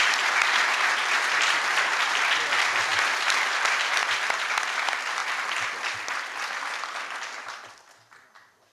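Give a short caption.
Audience applauding.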